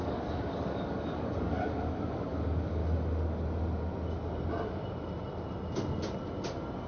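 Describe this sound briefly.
Train running along the track: a steady rumble with scattered sharp clicks from the wheels and a faint high wheel squeal.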